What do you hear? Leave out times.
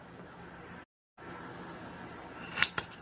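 Kitchen knife cutting carrot sticks on a ceramic plate, the blade striking the plate with sharp clinks.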